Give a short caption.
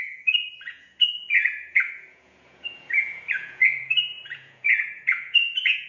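Yellow-vented bulbul (trucukan) singing.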